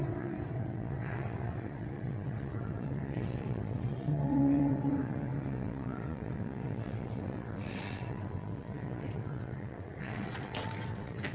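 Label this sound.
rumble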